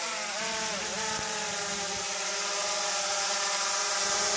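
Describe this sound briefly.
Quadcopter drone hovering overhead.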